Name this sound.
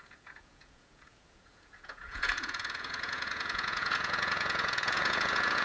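snowblower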